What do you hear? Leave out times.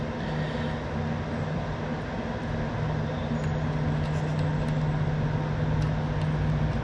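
A steady low machine hum.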